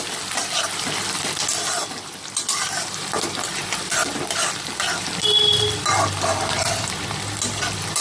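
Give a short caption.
Sliced onions sizzling in hot mustard oil in a metal kadai, lightly sautéing. A spatula stirring them makes irregular sharp clicks and scrapes against the pan over the steady hiss of the frying.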